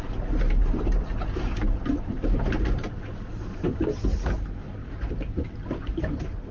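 Gusty wind and water noise on a small fibreglass boat, a low rumble that swells and fades unevenly, with scattered knocks and clicks from gear on board.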